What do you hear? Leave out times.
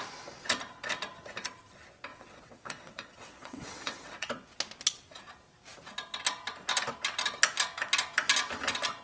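A zero-turn mower's drive belt being worked off its pulleys by hand.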